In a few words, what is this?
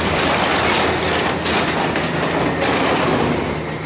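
excavator demolition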